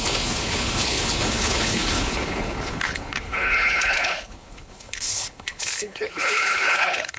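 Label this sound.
sheep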